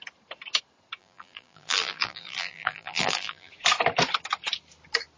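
Sharp, irregular clicks and clacks from a Thule folding kayak carrier's metal and plastic parts as it is unlatched and swung upright on a roof rack.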